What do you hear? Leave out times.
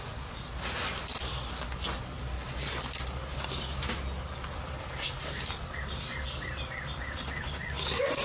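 Torque wrench tightening a diesel injector's nozzle nut: faint scattered clicks and small ticks of the wrench working.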